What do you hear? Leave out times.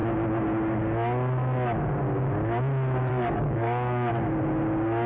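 Polaris 800 two-stroke snowmobile engine running under way, loud.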